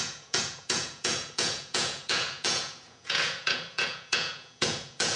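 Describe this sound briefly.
Blacksmith's hand hammer striking the hot iron socket of a needle bodkin arrowhead on the anvil's edge, rolling it up into a socket shape.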